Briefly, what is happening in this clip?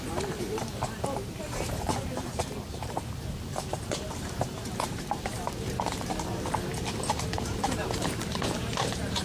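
Quarter Horse's hoofbeats on the arena's dirt footing as it is led at a walk and jog.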